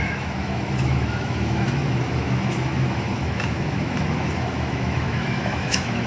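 Steady low rumbling hum, with a few faint sharp clicks scattered through it, the clearest near the end.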